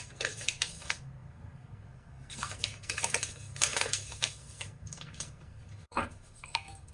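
A plastic packet of powder crinkling and rustling in short, irregular bursts as it is handled and the powder is shaken out over pork ribs in a bowl, followed by two sharp clicks near the end.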